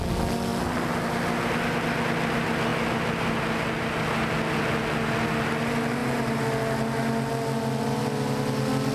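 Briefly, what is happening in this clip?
Propellers and motors of a DJI Phantom quadcopter running steadily in flight, heard close up from its onboard camera: a many-toned hum whose pitch shifts slightly as the motors change speed.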